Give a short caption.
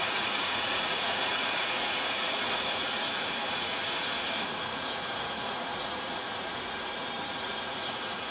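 A steady rushing noise.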